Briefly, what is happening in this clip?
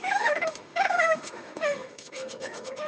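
Short whining calls from a domestic animal, each one falling in pitch, heard several times, with a few sharp clicks in between.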